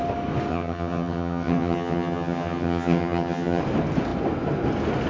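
Jōmō Electric Railway electric train, a former Keio Inokashira Line car, running as heard from inside the car. A thin motor whine rises slowly in pitch as the train gathers speed, over the steady rumble of the wheels and scattered rail-joint clicks.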